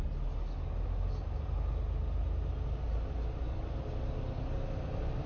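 Semi-truck's diesel engine running, a steady low rumble.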